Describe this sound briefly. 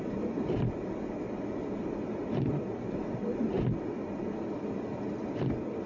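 Cabin noise inside a Toyota RAV4 driving slowly through fresh snow: a steady road and engine hum.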